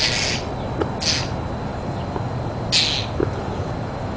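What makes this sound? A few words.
bird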